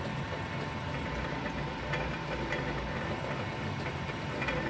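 Mill head of a Shoptask 1720 XMTC lathe-mill combo running steadily, a drill bit cutting the locating-pin hole for a Multifix tool post. A steady hum with a constant thin whine and a few faint ticks.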